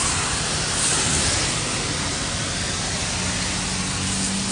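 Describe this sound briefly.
Self-serve car wash pressure wand spraying spot-free rinse water onto a car's body panels: a steady hiss of the water jet.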